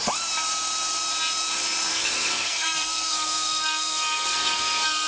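Pneumatic die grinder spinning up with a quick rising whine, then running at a steady high whine with a strong hiss of air, its bit grinding a mounting hole on a motorcycle gas tank out into a slot.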